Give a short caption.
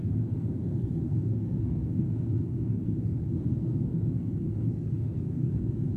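Airliner cabin noise in flight: a steady low rumble of engines and airflow heard from a window seat.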